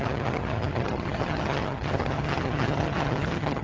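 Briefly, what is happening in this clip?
Wind buffeting the microphone: a steady, fairly loud rushing noise with irregular gusty flutters.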